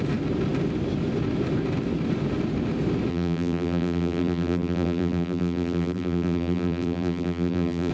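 Steady airliner cabin noise: a loud, even rumble of engines and airflow heard from inside the passenger cabin as the aircraft descends to land.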